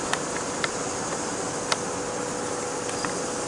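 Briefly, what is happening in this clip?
A Bengal kitten playing with a tinsel-and-feather wand toy on a blanket.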